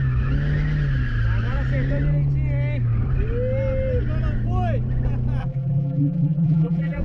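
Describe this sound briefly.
A stock Chevrolet Omega's engine revving up and down while its rear tyres squeal in a drift.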